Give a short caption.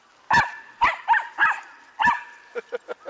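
A dog barking in sharp single barks.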